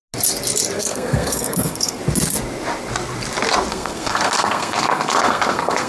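Coins dropped beside a baby in a crib: a few light, faint metallic clinks, spread out at irregular moments.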